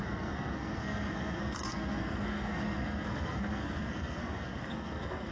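KiwiRail DX-class diesel-electric locomotives hauling a coal train past at steady speed, their engines giving a steady low hum over the rumble of the train. A brief high squeak comes about one and a half seconds in.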